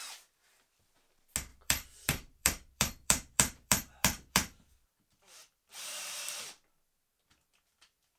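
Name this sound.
drill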